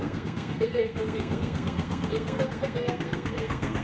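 A man's voice speaking, over a steady engine-like rumble.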